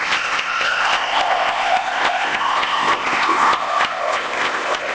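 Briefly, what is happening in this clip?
Audience applause breaks out suddenly and keeps up steadily for the whole stretch.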